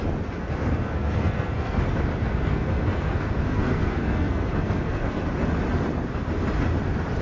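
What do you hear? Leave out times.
Norfolk Southern freight train passing close by.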